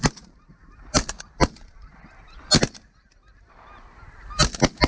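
Geese honking as a flock passes overhead: short, sharp honks, singly and in a quick run of four near the end, over fainter calling from the rest of the flock.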